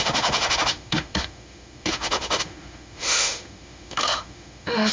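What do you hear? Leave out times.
Art supplies being handled on a craft table.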